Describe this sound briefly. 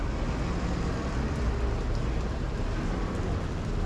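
Steady rain mixed with city traffic on a wet road, a continuous even noise with a low rumble underneath.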